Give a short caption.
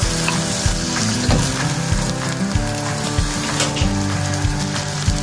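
Sweet lemon sauce sizzling and bubbling in a hot pan as battered fried chicken pieces are tossed through it with wooden spatulas, a steady hiss with small scraping and clicking sounds of the stirring.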